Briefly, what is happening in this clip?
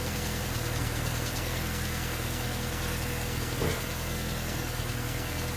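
Honda D16Y8 1.6-litre SOHC VTEC four-cylinder idling at a steady level.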